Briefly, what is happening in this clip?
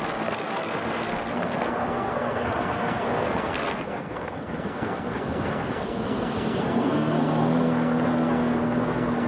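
Jet ski engine running under way over a steady rush of noise.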